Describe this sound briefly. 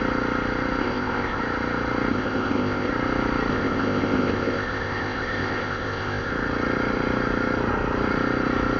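ATV engine running steadily under way on a dirt trail, the engine note easing off briefly a few times.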